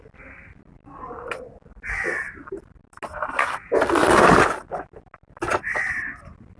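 Crows cawing several times, with a loud rustling burst of nearly a second about four seconds in.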